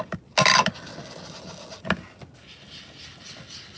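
A short, loud scuffing noise about half a second in, then faint, soft rubbing of a domed-top foam ink blending tool being inked on the pad and swept across cardstock.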